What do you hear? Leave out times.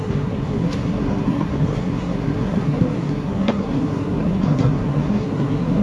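JCB backhoe loader's diesel engine running steadily, heard from inside the cab, while the backhoe digs. Scattered knocks and clanks come through over the engine.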